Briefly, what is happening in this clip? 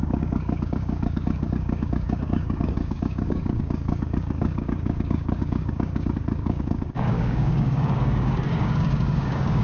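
Small outboard motor on an inflatable dinghy running steadily under way.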